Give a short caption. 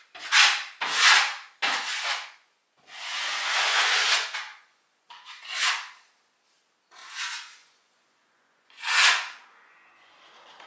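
Metal taping knife scraping joint compound across plasterboard joints.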